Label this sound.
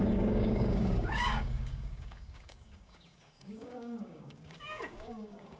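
elephant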